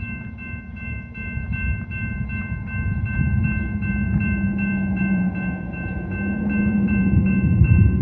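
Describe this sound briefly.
Railroad grade-crossing bell ringing in rapid, even strokes, over a low rumble.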